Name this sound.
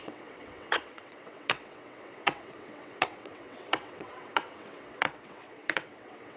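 pop-it toy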